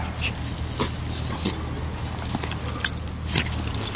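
Metal collar tags jingling and paws scuffling in wood chips as a Schipperke and a black Labrador puppy wrestle, with a few short sharp clicks.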